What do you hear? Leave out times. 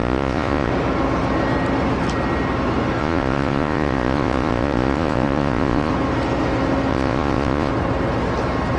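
Container RoRo ship under way, its engines giving a steady drone with a faint hum, over a hiss of wind and water.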